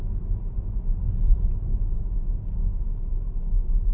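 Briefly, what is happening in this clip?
Steady low rumble of tyre and road noise inside the cabin of a Mazda MX-30 electric car driving through city streets.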